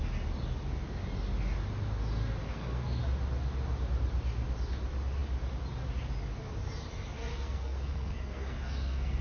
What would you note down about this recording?
Birds, insects and various aircraft. Recorded on a Zoom H2n.